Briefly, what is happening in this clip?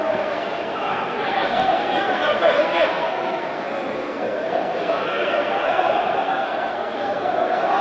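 Indistinct voices of a crowd of spectators talking and calling out, a steady chatter with no single clear speaker.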